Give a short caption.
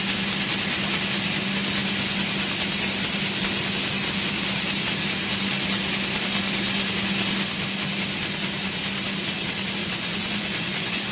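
BEIBU 5XZ-8 gravity separator running with shelled corn on its deck: a steady hiss with a low hum underneath.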